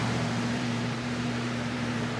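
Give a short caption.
Steady rushing roar of road traffic on a highway, swelling and easing.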